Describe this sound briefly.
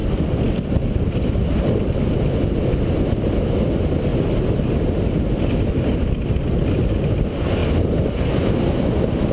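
Wind buffeting a helmet-mounted action camera's microphone as a mountain bike descends a dirt trail at speed, with the tyres rumbling over the ground and the bike rattling.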